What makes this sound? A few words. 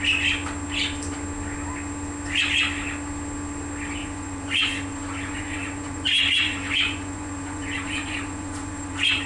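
budgie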